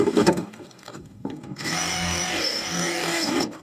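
A few knocks of metal being handled, then a cordless drill runs for about two seconds, driving a screw through the sheet-metal chimney support box into the roof framing. Its pitch dips briefly midway as the motor slows under load.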